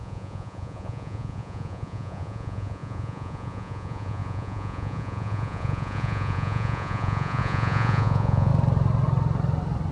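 Steady low rumble of a motor vehicle, building to a peak about eight seconds in as it passes close, then easing off.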